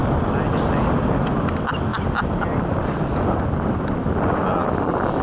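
Steady wind noise on the microphone, a low, even rush, with three brief sharp sounds a little over one and a half seconds in.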